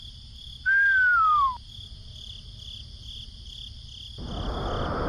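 Crickets chirping steadily at about three chirps a second. About half a second in, a single loud whistle falls in pitch for about a second. Near the end a rushing rain noise sets in and grows louder.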